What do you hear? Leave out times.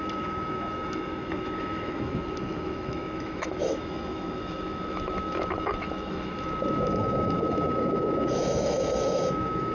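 Scuba diver breathing underwater through a regulator.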